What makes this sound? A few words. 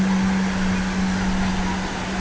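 motor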